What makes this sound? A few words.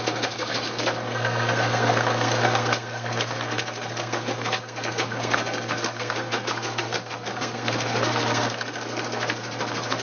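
wood lathe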